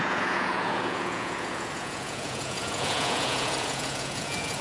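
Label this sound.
car engine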